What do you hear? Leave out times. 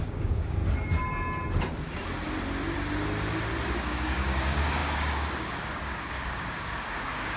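A tram running on city track.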